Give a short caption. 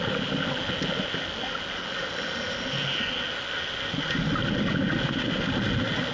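Scuba diver breathing through a regulator underwater.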